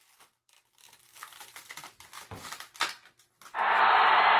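Crinkling and clicking of a Funko Pop box's clear plastic insert as the vinyl figure is worked out of it. Near the end a loud, steady hiss starts suddenly.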